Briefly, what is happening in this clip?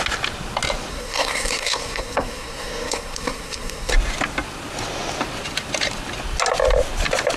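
Socket ratchet clicking in short, irregular bursts, turning a spark plug socket on an extension and universal joint to back out a spark plug.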